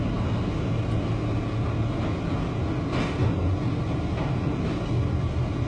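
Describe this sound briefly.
NYC subway F train running through a tunnel, heard from on board: a steady, loud rumble of wheels on track.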